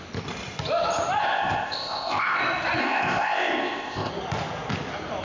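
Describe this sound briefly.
Basketball players calling and shouting to each other during a game, louder in several stretches, over the repeated thuds of a basketball bouncing on the court.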